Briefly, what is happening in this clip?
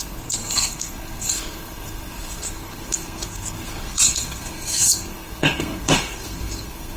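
Light metallic scrapes and clicks of a steel fishing arrow being slid back and forth in an aluminium channel and the channel being handled.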